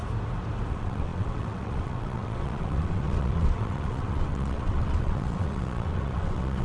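Car driving on a snow-covered road, heard from inside the cabin: a steady low rumble of engine and tyre noise, with a steady low hum joining about two and a half seconds in.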